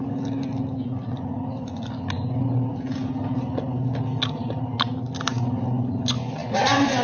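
Chewing and biting roast pig (lechon): scattered small crunches and clicks over a steady low hum, louder for a moment near the end.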